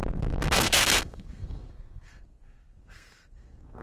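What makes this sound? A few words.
wind noise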